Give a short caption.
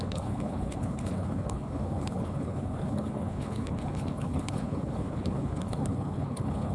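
Steady low outdoor rumble with faint, scattered clicks from cats eating out of plastic food trays.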